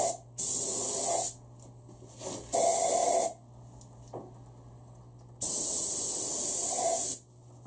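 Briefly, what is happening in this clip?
Gravity-feed air spray gun spraying heat-resistant black paint.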